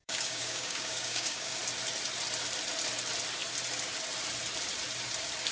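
Steady rain falling on a wet wooden deck: an even hiss of drops that starts suddenly and stops suddenly near the end.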